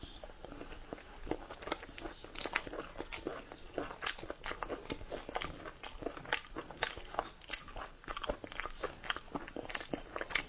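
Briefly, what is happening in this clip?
Thin cooked snail shells cracking and crunching as fingers pick them apart, a dense, irregular run of small snaps and clicks.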